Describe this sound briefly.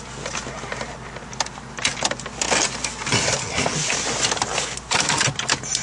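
Plastic wiring connectors and a cloth-wrapped harness clicking and rattling as they are handled and unplugged from the back of a car stereo. Irregular clicks and small rattles.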